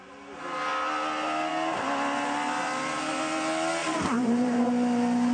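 Renault Clio Super 1600 rally car's 1.6-litre four-cylinder engine approaching hard and growing loud within the first second, its note climbing. The note is broken by a quick gear change about two seconds in, then breaks and drops to a lower, steady note as the car passes about four seconds in.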